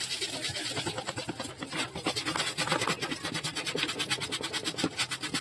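Wire hand whisk beating flour into chocolate cake batter in a plastic bowl: quick, evenly repeated scraping strokes of the wires against the bowl and through the thick batter.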